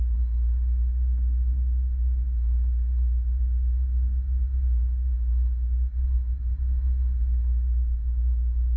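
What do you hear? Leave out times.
Steady low rumble of a 1990 VAZ 21063 with its 1300cc four-cylinder engine, driving slowly along a rutted dirt track, picked up by a camera mounted outside on the car.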